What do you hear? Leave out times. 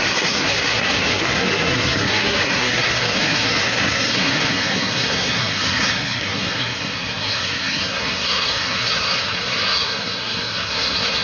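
Double-stack intermodal freight cars rolling past close by: a steady rumble with wheels clattering over the rail joints.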